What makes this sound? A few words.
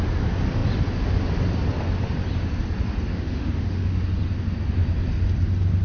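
vehicle engine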